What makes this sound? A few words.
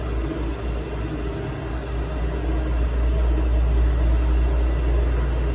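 hand dryer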